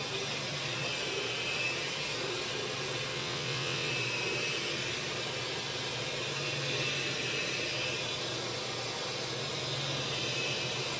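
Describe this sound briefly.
Carpet-cleaning hot water extraction wand under truck-mount suction: a steady rush of air.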